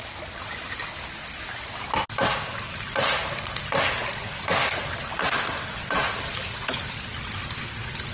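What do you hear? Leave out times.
Firewood being chopped.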